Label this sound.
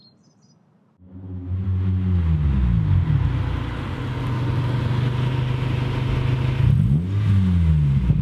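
car engine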